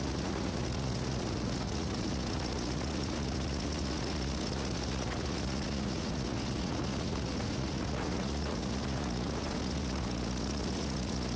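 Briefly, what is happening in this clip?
Motorcycle engine running steadily at highway cruising speed, heard loud and close from the bike itself. Wind rushes over the microphone along with the engine note.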